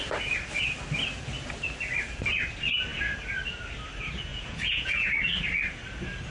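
Birds chirping: a run of many short, high calls, fairly faint, that thins out towards the end.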